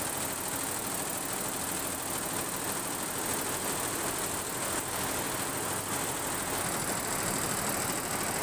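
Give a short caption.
Multi-head industrial embroidery machine running, its many needle heads stitching in a fast, even mechanical rattle with a steady high whine above it.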